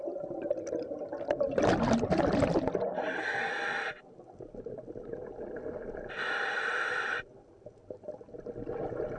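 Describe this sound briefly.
Scuba diver breathing underwater through a regulator.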